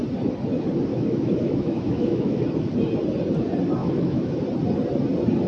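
Deutsche Bahn ICE 4 high-speed train pulling slowly out of the station: a steady low rumble of its wheels and traction gear.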